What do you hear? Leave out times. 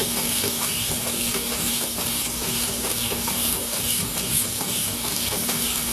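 Homemade pneumatic ram engine running on compressed air: an even rhythm of metallic knocks from the valve slappers, with air hissing out at each stroke. A steady low hum runs underneath.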